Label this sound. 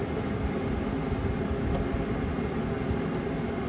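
power tool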